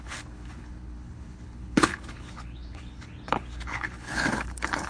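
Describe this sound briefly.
Small smooth pebbles and gravel pouring from a plastic bucket into a black plastic preformed pond liner.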